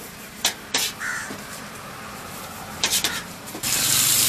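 A few sharp clicks and knocks of utensils at a steel counter, then, about four seconds in, a steady sizzle sets in as an egg fries on a hot flat-top griddle.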